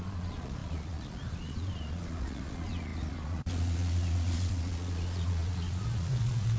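Small birds chirping and calling over a steady low hum of outdoor ambience. About three seconds in, the sound cuts abruptly to a louder hiss with a steady low drone, and a few bird calls still come through.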